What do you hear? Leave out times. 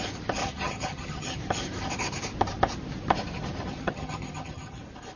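Pencil sketching on a sheet of paper.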